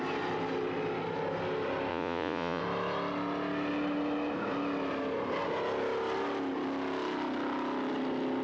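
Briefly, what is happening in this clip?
Several race car engines running hard around the track, several pitches at once, each swelling and falling away as cars go by.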